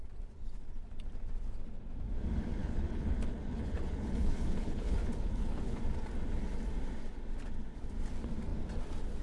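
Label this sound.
RV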